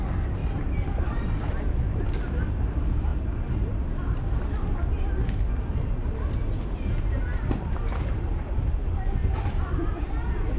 Köln, Gleisdreieck, things heard on the terrace of restaurant Olympia. The area is surrounded by busy rail tracks.
(Sony PCM D50, Primo EM172)
Köln, Germany, 20 August 2015, 19:15